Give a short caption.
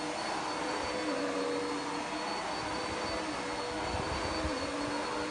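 Dirt Devil PowerMax Pet upright vacuum cleaner running on carpet: a steady motor whine over a rush of air, with the lower hum shifting slightly as it is pushed along.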